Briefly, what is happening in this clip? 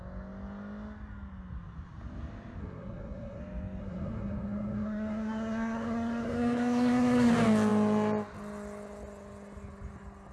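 A car accelerating hard toward and past.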